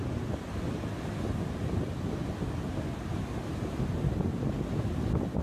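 Heavy surf breaking and washing up the beach in the rough sea left by a typhoon, with strong wind buffeting the microphone into a low, gusty rumble.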